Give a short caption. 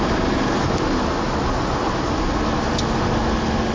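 Engine and tyre noise heard from inside a car cruising on a highway: a steady drone with a low engine hum.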